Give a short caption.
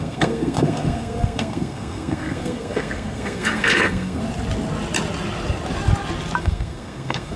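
A metal slotted skimmer clinking and scraping against a steel frying pan and plate as spinach pakoras are lifted out of hot oil, with the oil sizzling underneath. The clinks come scattered and sharp.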